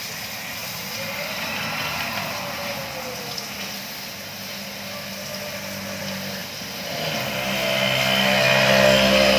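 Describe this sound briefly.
Motor vehicles passing one after another, each swelling and fading, with engine pitch sliding as they go by.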